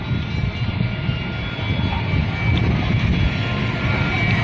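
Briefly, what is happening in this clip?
Outdoor street ambience.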